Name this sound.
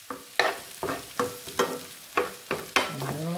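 frying pan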